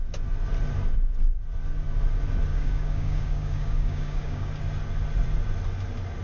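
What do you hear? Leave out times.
Timber truck's diesel engine and hydraulic loader crane running as the grapple works logs: a steady low rumble with a thin constant whine.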